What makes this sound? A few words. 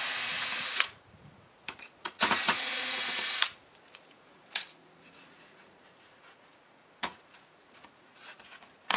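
power drill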